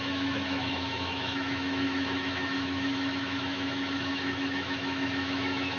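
Cotton candy machine running, its battery-driven motor spinning the sugar head with a steady hum on one unchanging pitch.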